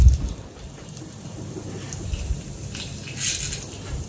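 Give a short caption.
Handful of urad dal in a hot pan.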